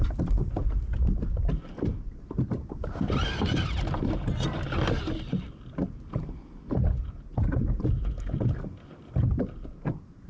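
Scattered, irregular knocks and thumps of gear being handled in a small fishing boat, with a short stretch of rustling about three seconds in.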